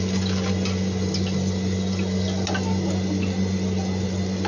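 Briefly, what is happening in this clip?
Perforated metal skimmer scraping and clinking against a kadai as fried bread rolls are lifted out of hot oil.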